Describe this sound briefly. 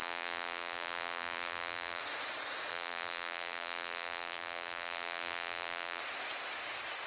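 Flood-swollen river rushing past with a steady, loud, hissing rush of fast, turbulent water.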